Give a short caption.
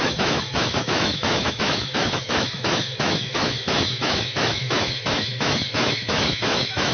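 Kirtan percussion interlude.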